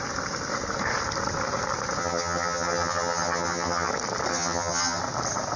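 Tamarind broth with okra and tomato bubbling at a boil in an open aluminium pressure-cooker pot, a steady fine crackle of bursting bubbles, with a few light knocks as ground masala paste is scraped from a steel mixer jar into it.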